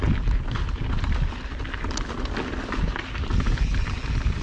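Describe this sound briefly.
Wind buffeting the mountain bike's camera microphone over the rolling crunch of knobby tyres on rocky, gravelly singletrack, with scattered sharp clicks and rattles as the bike hits stones.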